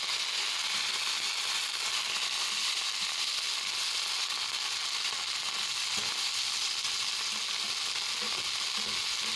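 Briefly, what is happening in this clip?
Mealworms and other insects sizzling in a hot nonstick frying pan as a dark sauce hits the pan.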